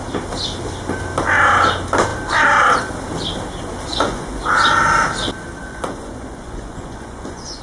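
Three loud, harsh bird calls, each under a second long, the first about one and a half seconds in and the last about five seconds in, over scattered faint high chirps of small birds.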